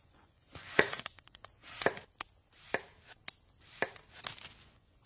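Knife cutting raw fly agaric mushrooms into slices: about a dozen short, sharp chopping strokes at an uneven pace, roughly one every half second.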